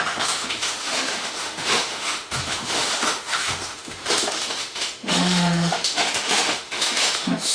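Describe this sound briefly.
Packaging being handled and cleared away: continuous rustling and crinkling with small knocks and clicks.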